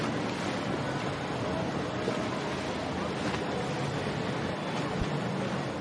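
Steady waterfront noise: wind and moving water, with a low engine hum from boats underneath.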